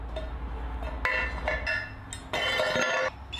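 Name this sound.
pressure washer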